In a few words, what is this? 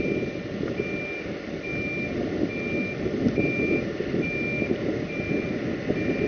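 diesel locomotive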